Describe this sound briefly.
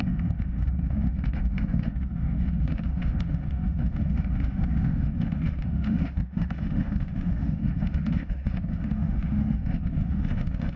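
A mountain bike riding fast down a dirt singletrack: wind buffets the bike-mounted camera's microphone and the tyres rumble over the trail, with frequent small rattles and knocks as the bike hits bumps.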